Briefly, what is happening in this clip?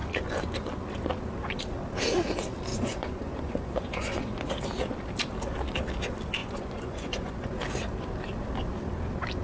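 Close-miked eating: chewing noodles and biting into spicy duck neck, with many sharp, irregular wet clicks and crunches.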